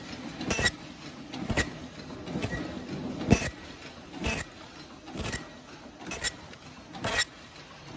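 Paper cup forming machine running, with a sharp metallic clack about once a second as its mechanism cycles, over a steady mechanical hum.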